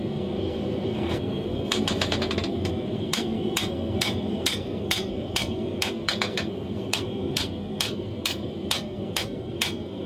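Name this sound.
hammer on anvil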